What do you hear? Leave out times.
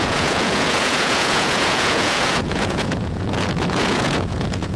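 Light aircraft engine droning in the cabin of the jump plane with wind through the open door.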